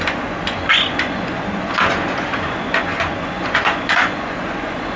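Scattered light clicks and taps, about ten over four seconds, from baby cockatiels moving and nibbling against their wire cage and perch.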